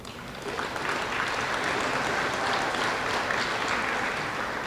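Audience applauding. It swells up within the first second, holds steady, and fades away near the end.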